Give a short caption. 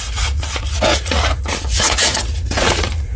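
Small folding pocketknife blade slicing through a sheet of paper in several short strokes, with paper rustling and crinkling between cuts. The blade cuts cleanly, a paper test of its sharpness.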